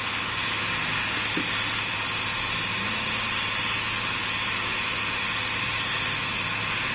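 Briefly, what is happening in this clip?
A steady low hum under a constant hiss.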